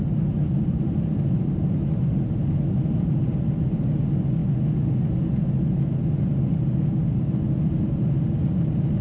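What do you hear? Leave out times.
Steady low rumble inside the cabin of a Boeing 747-8 in climb: its four GEnx turbofan engines and the airflow over the fuselage, heard from a window seat.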